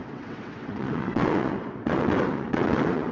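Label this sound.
fireworks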